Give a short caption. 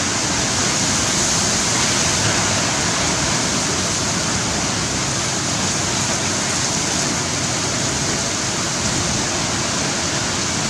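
Very heavy rain and storm-force wind of a super cyclone: a loud, steady rushing noise.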